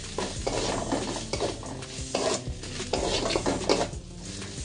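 Steel spatula scraping and clicking against an iron kadai as a tomato and spice paste is stirred, in repeated irregular strokes, with the paste sizzling as it fries.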